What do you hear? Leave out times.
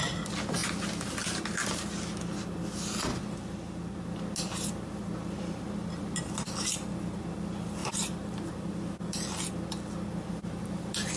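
Metal spoon scraping and tapping against disposable aluminium foil trays while spreading mashed potato, a string of scattered light scrapes and clicks.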